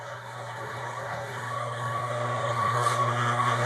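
Small electric brewing pump switched on to recirculate hot wort through a plate chiller: a steady motor hum that grows louder, with a steady whine joining about one and a half seconds in.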